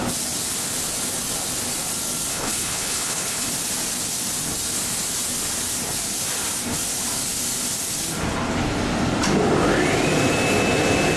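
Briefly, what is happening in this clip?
Investment-casting shell-building machinery (ceramic slurry tank and stucco sander) running.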